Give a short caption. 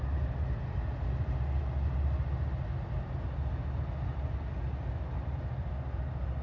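A freight train rolls past with a steady low rumble as it slows toward a stop.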